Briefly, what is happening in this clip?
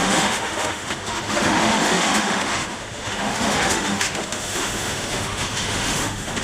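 Empty cans and bottles clattering and clinking as they are fed into a container-return (reverse vending) machine, with the machine's mechanism working them through.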